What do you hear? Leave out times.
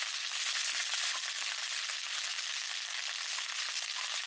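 Food frying in hot oil.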